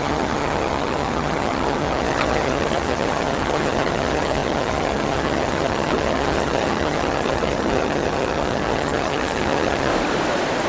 蘭陽溪, 員山鄉中華村 - Stream after Typhoon
Stream after Typhoon, Traffic Sound
Zoom H6 MS+ Rode NT4